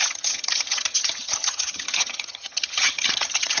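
Foil wrapper of a Topps baseball card pack crinkling as hands twist and work it open: a dense run of irregular crackles.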